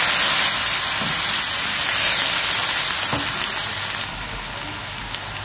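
Browned beef mince in a frying pan sizzling loudly as water is poured in, the hiss easing to a quieter simmering bubble about four seconds in. A wooden spoon stirs and knocks lightly against the pan about three seconds in.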